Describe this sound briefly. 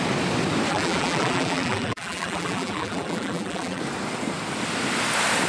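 Small waves breaking and washing up on a sandy beach, with wind rumbling on the microphone.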